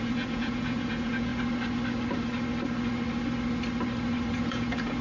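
A few light clicks and taps as a plastic bowl and lid are handled and eggs are poured into a blender jar, the sharpest tap just before the end, over a steady low hum.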